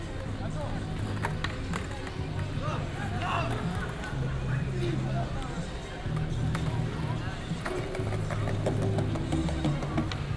paris, rue brisemiche, hip hop and skater place
some hip hop dancer in front of a ghetto blaster disco machine. a single drunken skater crossing the place. In the background the fountain and a watching crowd.
international cityscapes - social ambiences and topographic field recordings